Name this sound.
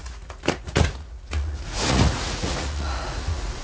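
bed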